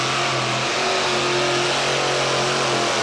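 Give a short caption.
Two-wheel-drive pulling truck's engine at full throttle, dragging the weight-transfer sled down the track.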